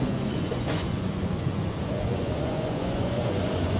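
Steady hum of urban street traffic, with a faint whine that slowly rises in pitch in the second half.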